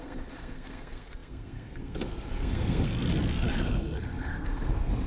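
Wind noise on the microphone and the rumble of a Haibike DH 9.0 electric mountain bike rolling down a dirt trail, its tyres and suspension rattling over the ground, getting louder about two seconds in.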